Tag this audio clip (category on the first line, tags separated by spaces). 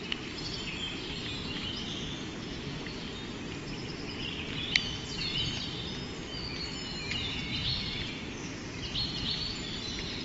Soundscapes > Nature
phenological-recording weather-data alice-holt-forest modified-soundscape soundscape field-recording data-to-sound nature raspberry-pi Dendrophone natural-soundscape artistic-intervention sound-installation